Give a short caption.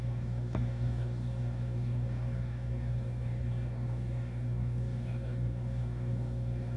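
Steady low hum of an aquarium air pump, the kind that drives a sponge filter.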